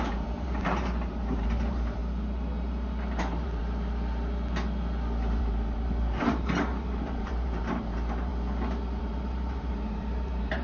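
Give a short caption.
Hitachi EX120 long-arm excavator's diesel engine running steadily under work, with irregular sharp metallic clanks and knocks as the bucket and boom work through banana trunks. A short whine from the hydraulics rises now and then.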